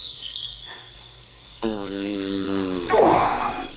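A long fart begins about two seconds in, holding a steady pitch, then swells louder and falls in pitch near the end.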